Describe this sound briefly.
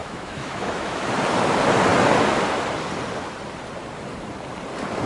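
Ocean surf.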